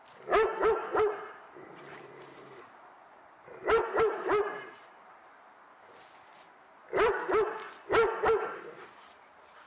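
A large dog barking in four short bursts of two or three barks each, while play-fighting with another dog.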